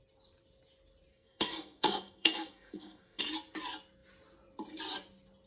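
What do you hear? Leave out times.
Kitchen utensils knocking against pots and dishes: about a dozen short clinks with a brief ring, in quick groups of two or three.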